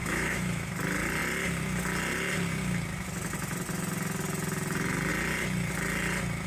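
A Honda Z50's small single-cylinder four-stroke engine running just after its first start in about 35 years, revved in repeated blips of the throttle between spells at a lower speed. It is running rich, by the mechanic's ear.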